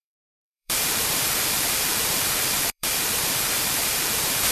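Television static hiss: a steady rush of white noise that starts about a second in, cuts out for an instant near the middle, and comes straight back.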